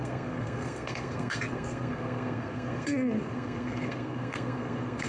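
A metal fork clinks against a bowl while eating, in scattered light clicks about seven times, over a low steady hum.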